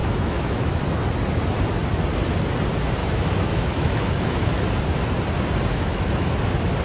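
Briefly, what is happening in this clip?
Waterfall on the Bighorn River pouring into a narrow rock canyon: a loud, steady rush of falling water that does not change.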